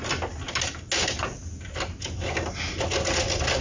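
Plastic clicks and light rattling as a paper pickup/separation roller assembly is slid along its shaft and lifted out of an HP M607 laser printer, with one sharper click about a second in.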